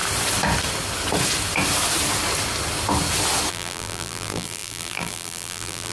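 Aubergine slices sizzling in hot oil in a non-stick wok over high heat, stirred with a wooden spatula that scrapes and knocks against the pan at irregular intervals, about once a second.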